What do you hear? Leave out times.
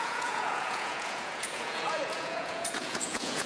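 Foil bout on a fencing piste: fencers' shoes squeaking and repeated sharp stamps and clicks of footwork and blades, over a hum of voices in the hall.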